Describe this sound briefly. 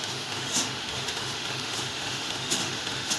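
Diesel engine idling with a steady, even chugging pulse. A few sharp knocks cut in over it.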